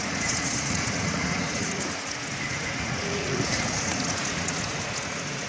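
Outdoor beach ambience: wind buffeting the phone's microphone over a steady wash of surf, with faint light clicks of pigeons pecking and stepping on the pebbles.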